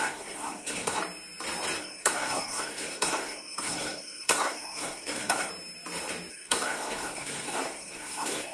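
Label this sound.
spoon and wok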